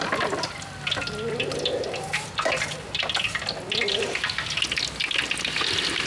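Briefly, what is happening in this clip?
Flour-battered chicken drumsticks sizzling and crackling in hot oil in a wok as more pieces are lowered in.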